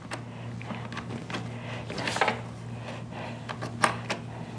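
A few light clicks and taps from the buttons, port cover and plug of a small Bluetti portable power station being pressed and handled, over a steady low hum.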